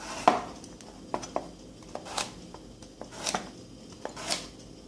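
Kitchen knife slicing through a peeled raw carrot and knocking on the cutting board, a slow series of cuts about one a second with lighter clicks between.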